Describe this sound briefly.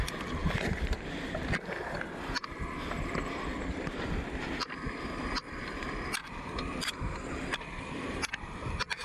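Bicycle ridden fast on rough asphalt: tyre roar and wind rushing over the handlebar-mounted action camera, with frequent clicks and rattles from the bike over bumps.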